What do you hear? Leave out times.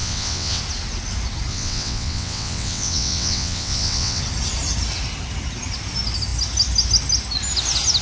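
Small birds chirping and singing.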